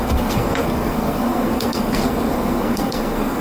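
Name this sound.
laptop keyboard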